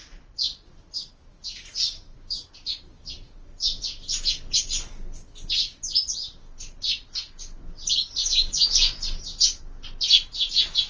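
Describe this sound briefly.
Sparrows chirping.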